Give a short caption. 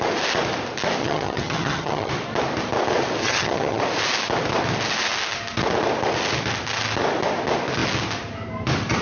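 Aerial fireworks going off in rapid succession: a dense stream of bangs and crackling bursts.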